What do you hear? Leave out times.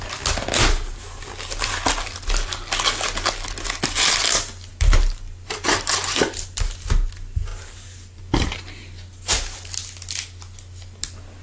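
A 2017-18 Panini Prizm Fast Break box and a card pack's wrapper being torn open by hand: a run of tearing and crinkling of cardboard and plastic.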